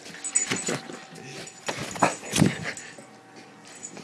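Rhodesian ridgeback making short, irregular vocal sounds while mouthing at an arm in rough play, the loudest about two and a half seconds in, mixed with knocks and rubbing close to the microphone.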